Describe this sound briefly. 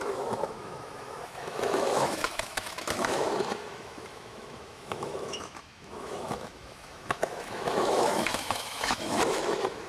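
Skateboard wheels rolling in repeated swells, broken by sharp clacks of the board popping and landing several times over.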